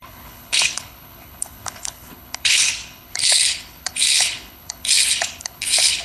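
A cat hissing in short bursts, several in a row, at a toy snake, with light clicks and taps between the hisses.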